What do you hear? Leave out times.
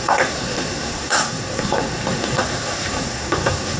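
Silicone pop-it fidget toy, its bubbles pressed in one after another by fingertips, giving irregular soft pops with a few louder ones.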